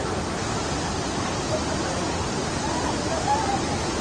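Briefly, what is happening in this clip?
Waterfall tumbling down rock ledges into a plunge pool: a loud, steady rush of falling water.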